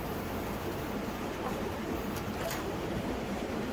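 Steady workshop hum with a few light clicks and one sharper knock a little before the end.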